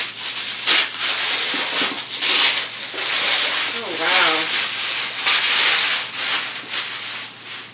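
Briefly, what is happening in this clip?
Paper and cardboard packaging rustling and crinkling in irregular spurts as a shipping box is unwrapped by hand, with a couple of short wordless vocal sounds in between.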